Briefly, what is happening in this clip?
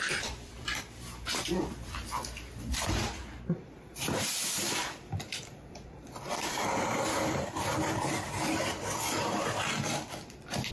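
Cardboard shipping box being handled and opened, with irregular scrapes, rips and rustles of cardboard and packing paper.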